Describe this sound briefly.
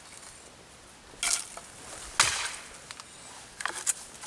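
Hatchet chopping into dead branches.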